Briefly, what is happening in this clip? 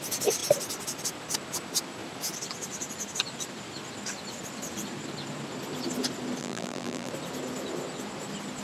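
Toothbrush scraping and scratching against lychee tree bark.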